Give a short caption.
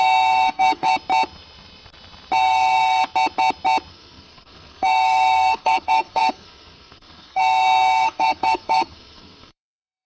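Computer start-up beeps in a loud, repeating pattern.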